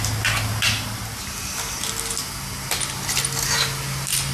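A few sharp, scattered metallic clicks and clinks of a T-handle hex wrench working the bolts of a handlebar dashboard mount as they are tightened, over a faint steady hum.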